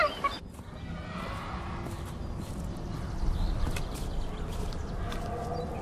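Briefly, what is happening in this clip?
Jungle ambience: a steady background hiss with scattered short bird chirps.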